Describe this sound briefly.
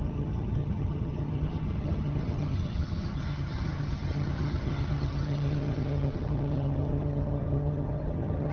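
Police siren wailing.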